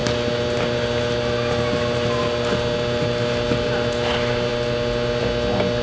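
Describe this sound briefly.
Steady electrical mains hum with a stack of overtones throughout.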